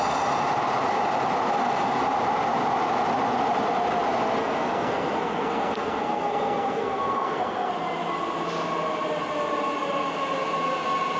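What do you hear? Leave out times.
A BART Bombardier MOVIA D-car train pulls into an underground subway station, with loud rumbling wheel-on-rail noise.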